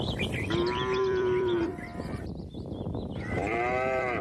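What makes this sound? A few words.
cow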